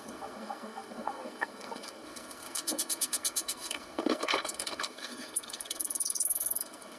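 Light clicks and knocks from handling a wooden desk leg and small assembly hardware, played back sped up: a quick run of clicks, a sharper knock, then a dense high rattle that stops abruptly.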